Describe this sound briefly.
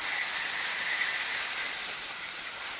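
Motorcycle riding through a shallow creek.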